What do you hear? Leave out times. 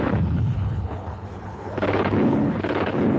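Explosions and gunfire on an old war-film soundtrack, over a steady low hum.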